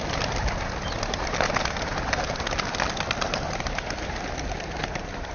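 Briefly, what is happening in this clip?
A flock of racing pigeons released from opened transport crates and taking off together.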